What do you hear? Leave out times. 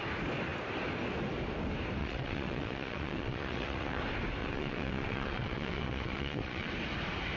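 Boeing 777-300ER's twin GE90 jet engines running with a loud, steady roar.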